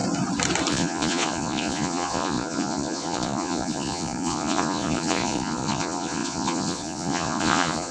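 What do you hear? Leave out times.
Steady rushing noise of commercial kitchen equipment, with faint rustling and tapping as flour is shaken from a plastic bag into a stainless steel bowl.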